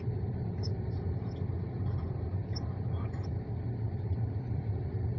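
Steady low rumble inside a car, with a few faint clicks, the most distinct right at the start.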